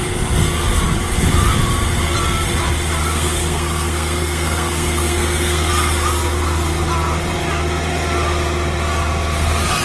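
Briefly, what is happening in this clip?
Cat 305.5E2 mini excavator's diesel engine running steadily while the machine digs and dumps dirt.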